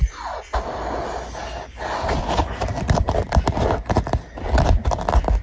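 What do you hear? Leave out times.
A cat's paws batting and clawing, a run of scratchy rustling with many sharp taps.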